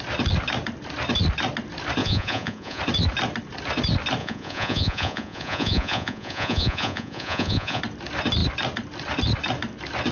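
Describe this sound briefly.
Senfeng FLK120 automatic face mask making machine running, its pneumatic cylinders and ear-loop attaching station clacking in a fast, even rhythm over a faint steady hum.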